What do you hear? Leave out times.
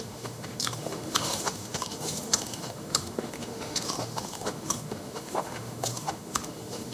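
Close-miked eating: fingers mixing rice and fish curry on a metal plate, and mouth chewing, with many small sharp clicks and crackles.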